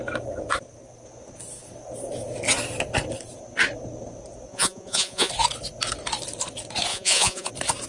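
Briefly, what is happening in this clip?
Glossy slime being squeezed, kneaded and stretched by hand, giving irregular sharp clicks, pops and crackles as air pockets burst.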